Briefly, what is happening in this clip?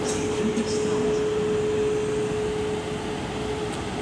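Electric train at a station platform giving off a steady hum with one held mid-pitched tone over a rushing background noise.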